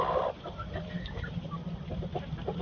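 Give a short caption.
Chickens clucking and calling.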